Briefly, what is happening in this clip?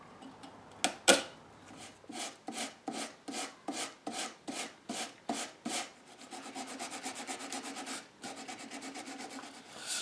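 Hand sanding a new veneer patch on a mahogany mirror frame, sandpaper on wood.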